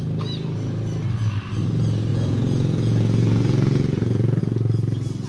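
A motorcycle engine passing close by, growing louder toward the middle and easing off near the end.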